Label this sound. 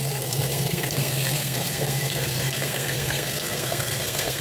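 water tap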